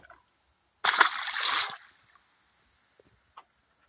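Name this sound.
insects, splash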